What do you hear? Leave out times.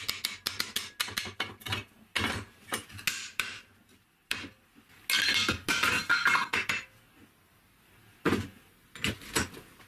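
Steel clinks, taps and scrapes as the brake shoes, return springs and hardware are worked off a rusty drum-brake backing plate.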